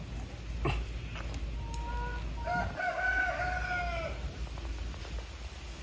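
A rooster crowing once, faintly, starting about two seconds in: a short rising opening and then a long held note that falls away at the end.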